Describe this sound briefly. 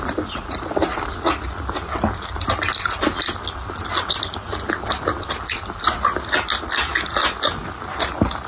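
Close-miked chewing of asparagus curry eaten by hand: many short, irregular wet clicks and crunches from the mouth, with a few louder crunches.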